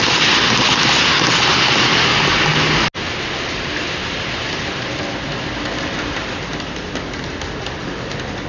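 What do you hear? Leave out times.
N-scale model train, an EF66 electric locomotive pulling blue coaches, rolling past on model track.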